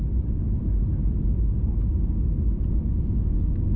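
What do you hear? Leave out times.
Steady cabin noise of an Airbus A320neo on final approach, heard from a window seat: engine and airflow noise, mostly low, with a faint steady high tone.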